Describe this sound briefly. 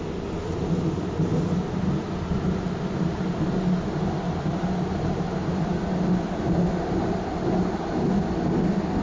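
Tram running on its rails, heard from inside the car.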